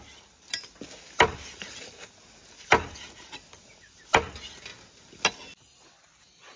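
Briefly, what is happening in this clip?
Meat cleaver chopping pig trotters through the bone on a round wooden chopping block.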